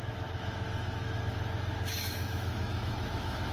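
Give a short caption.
2000 hp GE U20 diesel-electric locomotive hauling a passenger train under power, its engine making a steady low rumble that grows louder as it draws near and passes.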